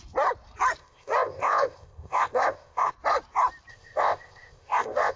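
White Swiss Shepherd barking repeatedly in short, sharp barks, about two a second, with a brief pause about two-thirds of the way through.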